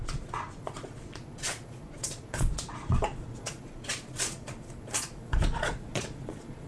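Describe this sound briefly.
Trading cards and their packaging being handled: faint, scattered clicks, taps and short rustles.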